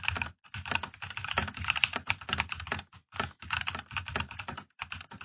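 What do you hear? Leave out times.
Fast typing on a Keydous NJ80 mechanical keyboard with C3 Tangerine linear switches and Cherry-profile keycaps, in quick runs of keystrokes with brief pauses. First the board is stock.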